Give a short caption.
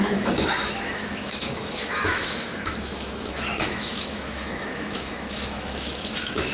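Close-miked wet chewing and lip-smacking of rice and curry eaten by hand, in irregular small clicks and squelches, with soft sounds of fingers working the rice on the plate.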